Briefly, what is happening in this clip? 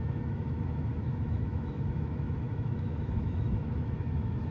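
Mack LR rear-loader garbage truck's diesel engine running steadily, a low, even engine sound with a thin steady whine above it.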